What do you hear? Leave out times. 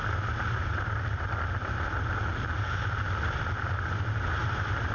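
Loud, steady rush of freefall wind blasting across a helmet-mounted camera's microphone.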